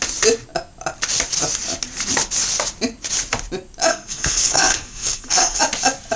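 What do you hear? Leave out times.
A cat scrabbling and scratching about inside a plastic laundry basket, its claws and paws rasping and clicking on the plastic, with the basket knocking as it is handled.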